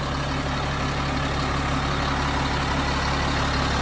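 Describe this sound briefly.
The truck's Cat 3126 turbo-diesel engine idling steadily.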